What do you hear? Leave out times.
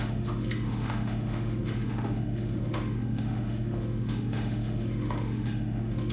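Crunching and chewing of crispy fried chicken skin and pork, with scattered clicks and the odd clink of cutlery on a plate, over a steady low hum.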